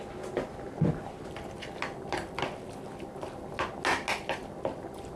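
A series of light knocks and clatters as a mixing bowl is handled on a wooden chopping board, the loudest few coming together about four seconds in.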